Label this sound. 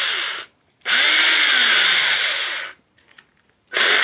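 cordless drill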